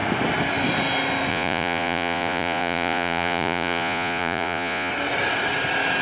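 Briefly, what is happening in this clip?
Kobelco SK200 hydraulic excavator's diesel engine running under load as it digs and swings, with a high whine that rises and falls as the hydraulics work.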